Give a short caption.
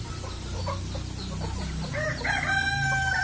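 Flock of free-range village chickens (ayam kampung) clucking.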